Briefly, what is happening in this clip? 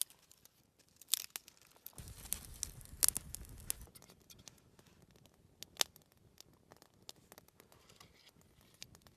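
Small kindling fire of split sticks crackling, with scattered sharp pops and snaps as it catches.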